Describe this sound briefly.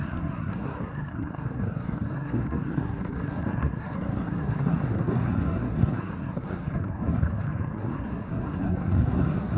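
Motorcycle running steadily at riding speed over a broken, potholed road, its engine mixed with a constant rush of wind and road noise.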